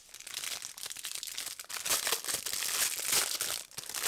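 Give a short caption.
Crinkling plastic packaging as sticky-note pads in clear plastic sleeves are unpacked and handled.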